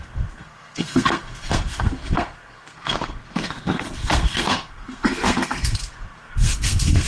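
Several short hissing bursts from an aerosol spray-paint can sprayed through a stencil, along with rustling and low handling noise as the plastic stencil is moved over the board.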